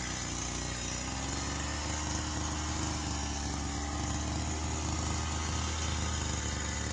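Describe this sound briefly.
Homemade radio-controlled CAT 390F model excavator running: a steady low hum with a whine on top that sags in pitch a few times as the machine drives and works.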